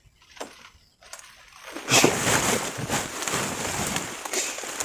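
Tall grass and leafy brush rustling and crackling as someone moves through it, with many small snaps. It starts about a second in and is loudest about two seconds in.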